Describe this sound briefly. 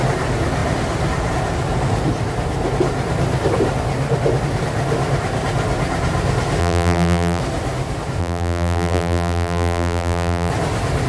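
Twin ALCo WDG-3A diesel locomotives under power, their turbocharged V16 engines chugging steadily, heard from alongside the leading unit. Wheel and rail noise run underneath, and a steady high whine sits above.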